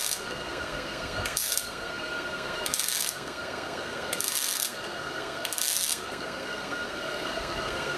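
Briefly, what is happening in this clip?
Welding on sheet-metal repair panels.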